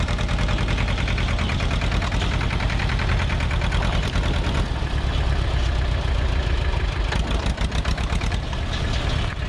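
SAME tractor's diesel engine running steadily under load as it pulls a trailer over the stony edge of a stream bed.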